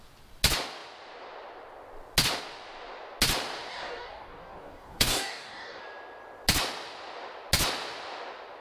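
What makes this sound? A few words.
rifle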